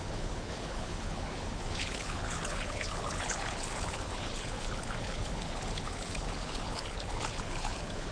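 Liquid being poured, a trickling splash that starts about two seconds in and stops about two seconds before the end.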